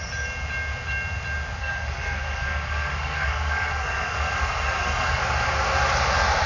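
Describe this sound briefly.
CSX GP40-2 diesel locomotive approaching, its EMD 16-cylinder engine rumbling low, while it sounds its air horn. There are two long blasts.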